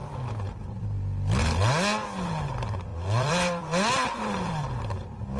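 Ferrari F430's 4.3-litre flat-plane-crank F136 V8 being blipped from idle through its exhaust. It gives about five quick revs, each a sharp rise and fall in pitch, with a low idle between them.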